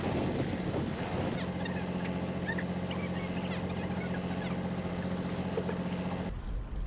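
Fishing boat's engine running steadily, a low hum with a few even tones. Near the end the sound changes abruptly to a duller, deeper rumble with the higher sounds cut away.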